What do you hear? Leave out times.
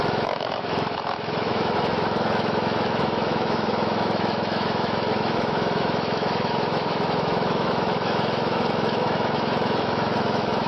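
Riding lawn mower's 12.5 hp Briggs & Stratton engine running steadily as the mower is driven along a road.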